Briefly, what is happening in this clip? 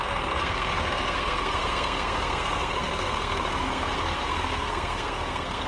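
Diesel coach engine idling steadily.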